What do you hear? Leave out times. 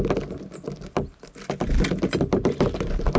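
Great tits and blue tits pecking at fat balls and landing on a ceramic plate close to the microphone: a dense, irregular run of quick taps and thuds.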